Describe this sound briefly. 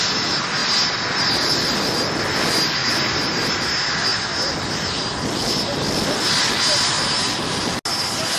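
Military transport helicopter's turbine engines running steadily, a loud continuous rush with a high whine over it, with crowd voices underneath.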